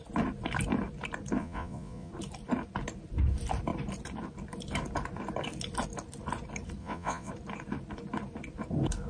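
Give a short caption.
A person biting and chewing a lump of chalk coated in clay paste: irregular crunches and chewing throughout, with a few louder bites.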